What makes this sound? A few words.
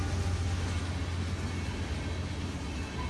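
freight train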